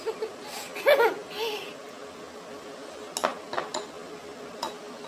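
A spoon clicking against a clear plastic chocolate mould about four times while melted chocolate is spooned into it, after a short vocal sound about a second in.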